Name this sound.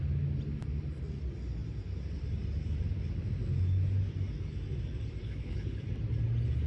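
background rumble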